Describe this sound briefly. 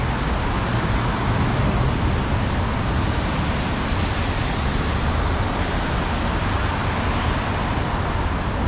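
Steady rush of wind buffeting the microphone and tyre noise on wet, slushy pavement from a moving bicycle, with road traffic, low rumbles swelling and fading.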